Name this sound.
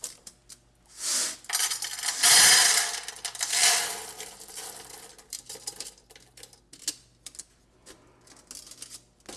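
kitchen tap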